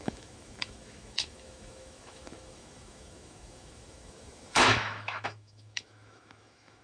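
A single shot from a Beretta 92FS pistol firing one 9mm Luger round, about four and a half seconds in, loud and sudden with a short echoing tail and a few sharp clicks just after. A few faint light clicks come before it.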